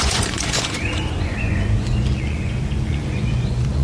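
Brief rustling and snapping of undergrowth at the start, then small birds chirping in the woodland over a low steady hum.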